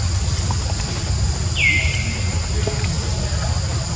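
Steady, high-pitched drone of insects, over a low rumble. About two seconds in there is a single short call that slides down in pitch and then levels off.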